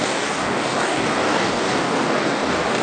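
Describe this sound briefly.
Ocean surf.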